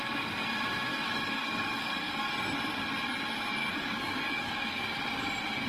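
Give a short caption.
Electric food processor switched on and running steadily, its motor whine over the blade churning raw chicken and carrot into a paste for chicken nuggets.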